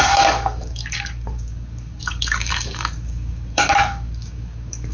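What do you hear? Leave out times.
Soup ladled with a metal ladle into a ceramic bowl: about five separate pours and splashes of broth, each starting sharply.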